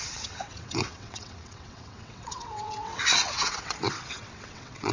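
Pages of a large paperback picture book being handled and turned, with soft paper rustles and a few light knocks. About two and a half seconds in comes one brief faint animal call from a farm animal.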